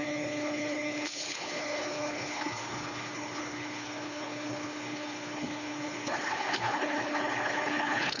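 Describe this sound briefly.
ATOLI TC-152 servo automatic riveting machine running with a steady motor hum.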